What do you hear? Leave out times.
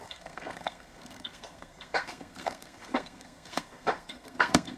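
Irregular clicks and knocks of hard plastic as an electric blanket controller's circuit board is handled and fitted back into its plastic case.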